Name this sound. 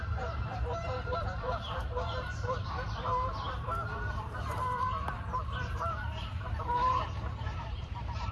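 goose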